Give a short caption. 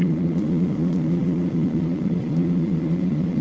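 Cabin noise inside a Boeing 737-800 descending on approach to land: the engines and rushing airflow heard as a loud, even, low roar, with a faint steady high tone above it.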